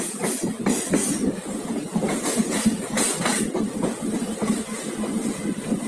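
Passenger train coach running at speed, its wheels giving a steady rumble on the track, with two quick runs of wheel clatter over rail joints in the first half.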